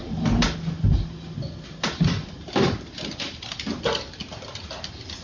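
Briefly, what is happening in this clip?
Irregular knocks, clicks and light clatter of objects being handled and set down.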